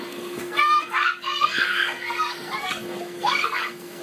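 Children shrieking and shouting excitedly in high voices, in several bursts, over a steady faint hum.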